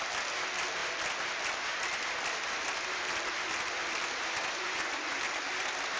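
Stadium crowd applauding: a dense, steady clapping that holds at the same level throughout.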